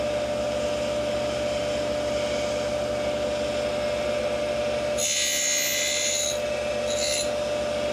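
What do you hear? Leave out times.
A tool post grinder runs steadily with a constant whine while its wheel grinds the teeth of a horizontal mill cutter.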